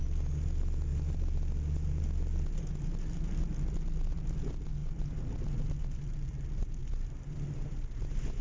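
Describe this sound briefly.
Engine and tyre noise heard from inside a vehicle driving on a rough dirt road.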